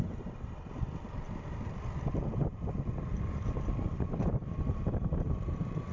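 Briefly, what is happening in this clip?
Motorcycle ride: wind rushing and buffeting over the microphone, with the bike's engine running underneath.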